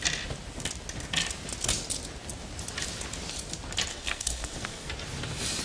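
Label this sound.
go stones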